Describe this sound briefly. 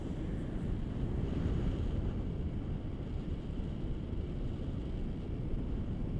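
Wind rushing over the microphone of a camera carried by a paraglider in flight: a steady, low buffeting noise.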